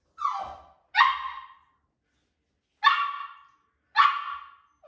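Maltese puppy barking four times, in two pairs, with a short falling whine near the end.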